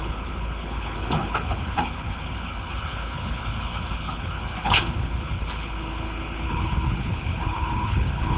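JCB 3DX backhoe loader working, its diesel engine running steadily under load as the bucket dumps soil and digs back into the mound. Clanks and knocks come from the bucket and arm, the loudest about four and a half seconds in, and a whine comes and goes in the last few seconds as the arm digs.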